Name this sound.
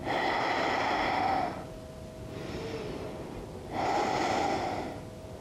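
breathing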